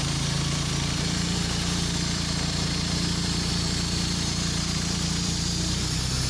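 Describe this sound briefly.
Wood-Mizer LT35 bandsaw mill running steadily under load as its band blade saws lengthwise through a log.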